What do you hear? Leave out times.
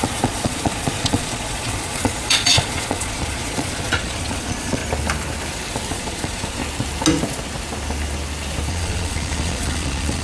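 Jalebi batter spirals frying in hot oil, sizzling steadily, with scattered sharp clicks of a metal skimmer and skewer against the pan and pot.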